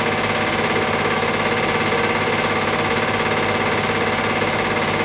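A steady machine hum made of several fixed tones, holding an even level without change.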